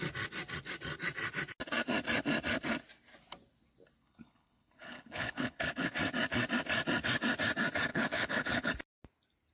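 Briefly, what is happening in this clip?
Hand saw cutting through green bamboo poles with quick back-and-forth strokes.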